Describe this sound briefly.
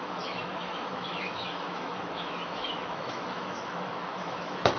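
Small birds chirping in the background over steady noise.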